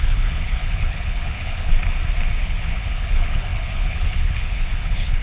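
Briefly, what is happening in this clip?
Rushing airflow of paraglider flight buffeting an action camera's microphone: a steady, heavy low rumble with no break.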